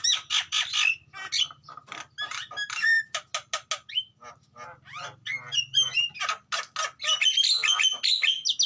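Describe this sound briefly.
A pair of caged Javan mynas calling loudly: harsh squawks, fast chattering clicks and whistled notes in quick runs, with a few short pauses.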